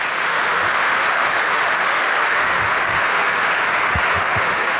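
Audience applauding: a steady, even clatter of clapping that builds in the first second and eases off toward the end.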